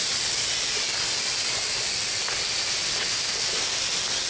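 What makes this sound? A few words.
toy quadcopter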